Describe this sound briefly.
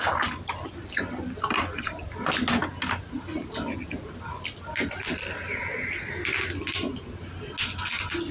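A person eating snow crab legs: chewing, with many sharp, irregular clicks and cracks as the crab shell is broken and pulled apart by hand.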